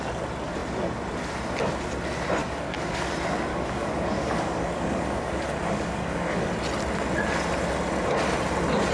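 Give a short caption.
Diesel works locomotive running slowly, its engine drone growing steadily louder as it approaches, with occasional sharp metallic clanks.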